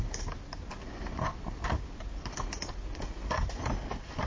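Irregular light clicks and knocks, about nine of them, from hands handling the door's lever and lock hardware and a cordless drill-driver just after the lever screws are tightened.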